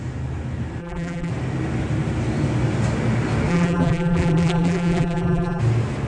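A steady low engine rumble that grows gradually louder, with a few faint clicks.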